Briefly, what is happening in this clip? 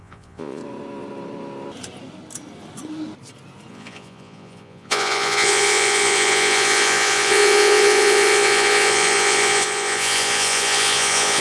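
Drill press motor spinning a homemade sanding drum.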